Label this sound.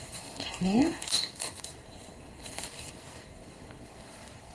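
hyaluron pen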